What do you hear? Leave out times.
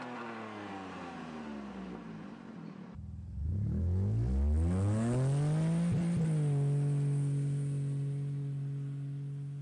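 Ford Taurus SHO's Yamaha-built DOHC 60-degree V6 being revved in several spliced exhaust clips. Quick blips rise and fall.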